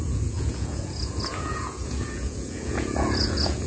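Wild birds calling: a pair of short, high chirps repeating about every two seconds, and a lower call about three seconds in, over a steady low rumble.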